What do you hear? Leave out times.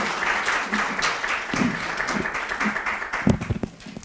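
Audience applauding.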